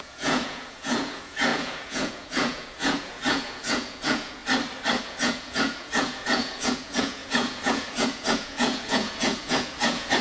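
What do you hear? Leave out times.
Narrow-gauge steam tank locomotive 99 4011 working hard as it pulls away.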